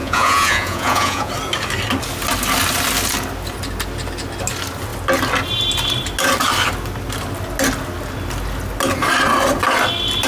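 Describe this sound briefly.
Metal spatula stirring and scraping through thick prawn masala curry in a non-stick pan, in uneven strokes with occasional clinks against the pan, while the masala sizzles faintly.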